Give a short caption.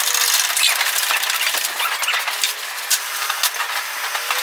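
Honda GX120 single-cylinder engine running a WB20XT water pump at a steady speed.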